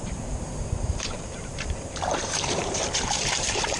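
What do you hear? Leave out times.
A small bass splashing and thrashing at the water's surface as it strikes a jerkbait and is hooked close to shore.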